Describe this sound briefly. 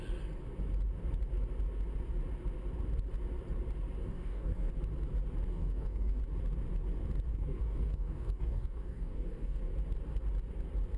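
Inside the cabin of a Honda CR-Z cruising on an open road: a steady low rumble of engine and road noise.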